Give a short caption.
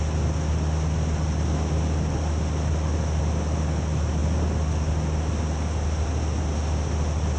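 A rigid inflatable boat's outboard motor running steadily under way, a constant low hum, over the rush of water and wind.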